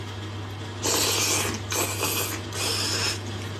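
A person slurping noodles off chopsticks: three breathy slurps in quick succession, starting about half a second in. A steady low electrical hum runs underneath.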